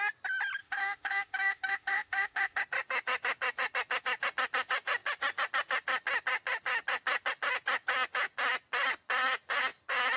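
Female red junglefowl calling: one drawn-out note, then a long run of quick, evenly spaced clucks, about four or five a second, which spread out near the end and then stop.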